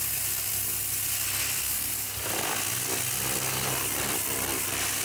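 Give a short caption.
Pressure washer running, a steady motor hum under the loud hiss of the high-pressure spray hitting a pickup truck's body.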